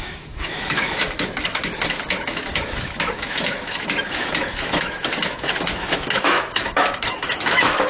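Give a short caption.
Shop engine hoist at work with an engine hanging from its chain: a dense, continuous run of rapid metallic clicks and rattles.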